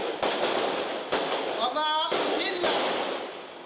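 Loud hiss with sharp crackling clicks about once a second, over brief bits of a man's distorted speaking voice.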